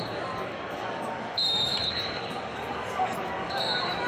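Referee whistles blowing short, shrill blasts in a large hall, one about one and a half seconds in and another near the end, over the steady hubbub of a crowd.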